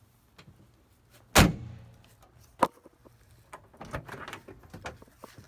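A 1984 GMC ambulance's side compartment door slammed shut with one loud bang about one and a half seconds in. A sharp click follows, then the clunks and rattles of the front cab door being unlatched and swung open.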